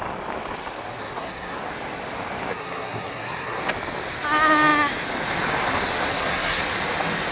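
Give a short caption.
Road traffic passing on a wide concrete road, mostly motorcycles.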